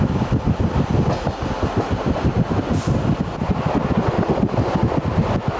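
Steady rumbling running noise of a moving local train, heard from inside the carriage.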